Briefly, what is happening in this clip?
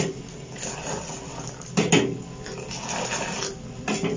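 Steel ladle clinking against a steel saucepan as pink tea is scooped up and poured back in, with a few sharp clinks spread through and softer splashing between them.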